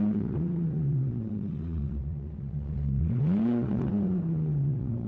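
BMW Z4 E85 3.0i's straight-six, with the rear silencer (backbox) deleted, revved twice in neutral. Each time the pitch climbs quickly and then falls back to idle over about a second: the first rev peaks right at the start, the second about three and a half seconds in. The sound comes out loud and raw through the open exhaust tips and echoes in an enclosed car park.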